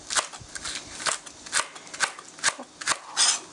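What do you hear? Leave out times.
Chef's knife slicing a halved Korean green onion (daepa) on a cutting board.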